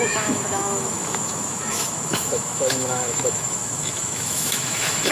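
Insects shrilling in one steady high tone, with a few short pitched calls over it and some sharp clicks near the end.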